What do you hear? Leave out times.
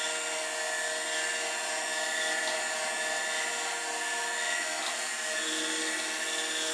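Benchtop drum sander running steadily: an even motor hum with a whine in it.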